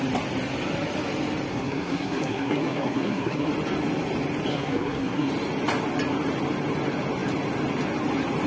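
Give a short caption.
Engines of an asphalt paver and the dump truck tipping hot-mix into its hopper run steadily.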